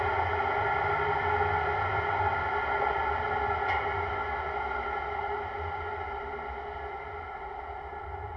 viewpoint platform within a small nature preserve, Schöneberger Südgelände park, contact microphones attached to the metal construction, wind and passing by trains
(Sony PCM D50, DIY contact mics)
Berlin, Germany, 16 March 2019